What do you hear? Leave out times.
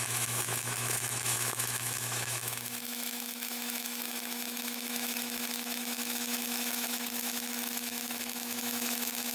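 Stick-welding arc from a 7018 electrode laying a cover pass on a steel test plate.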